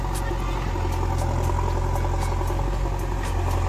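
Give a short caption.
JCB backhoe loader's diesel engine running steadily at high power while the machine pushes down with its backhoe arm to lever itself out of the mud it is stuck in.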